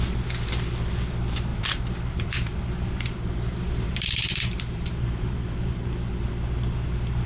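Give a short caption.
Hand tools on engine bolts.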